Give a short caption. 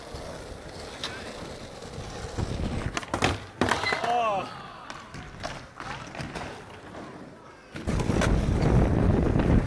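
Skateboard wheels rolling over a concrete skatepark, with sharp clacks of the board popping and landing.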